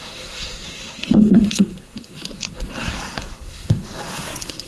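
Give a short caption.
Long-handled broom pushing wet tar across a hut roof, a steady wet scraping swish.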